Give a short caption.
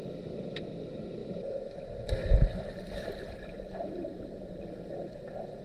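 Pool water heard from underwater through a camera's waterproof housing: a steady muffled rush of moving water.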